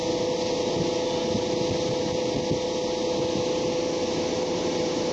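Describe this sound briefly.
Motorboat engine running steadily at towing speed, with a steady engine tone under the rush of wind and water.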